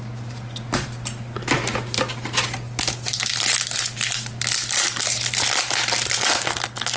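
Foil trading-card pack wrapper crinkling as it is handled and torn open. A few sharp rustles come first, then dense crinkling through the second half.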